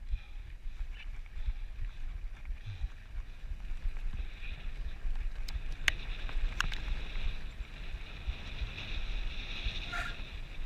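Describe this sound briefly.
Mountain bike rolling down a rough, muddy dirt trail: a steady low rumble of tyres and frame, with sharp rattling clicks from the bike.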